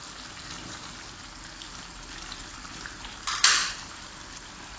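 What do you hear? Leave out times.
A pan of tomato stockfish stew simmering and sizzling on a gas burner with a steady hiss, broken by a handful of sharp knocks, about six.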